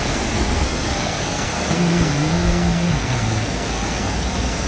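Sea surf washing in over shallow water and rocks, a steady rushing with wind on the microphone. About two seconds in, a short low tone sounds for about a second and a half.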